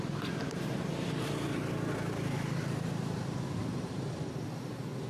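A steady low engine-like hum running in the background, with a single sharp click about half a second in.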